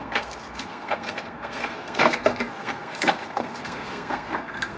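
Hand tool working on the nuts under a motorcycle's rear fender bracket: irregular metallic clicks and clinks, louder for a moment about two to three seconds in.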